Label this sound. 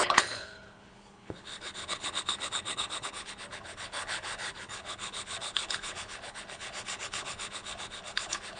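sanding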